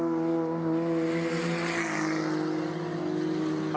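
Junior sedan race cars on a dirt speedway, engines running at steady high revs with a steady engine tone. About halfway through, a rush of tyre and dirt noise swells and fades as a car passes close by.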